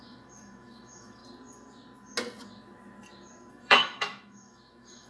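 Kitchenware knocking and clinking on a granite countertop: one knock about two and a half seconds in, then two louder ones close together about four seconds in. Faint high chirps repeat throughout.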